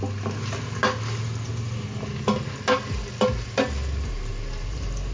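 Sliced onions sizzling in hot oil in the stainless steel inner pot of a Geek Robocook electric pressure cooker on sauté. They are stirred with a plastic spatula that knocks and scrapes against the pot about five times.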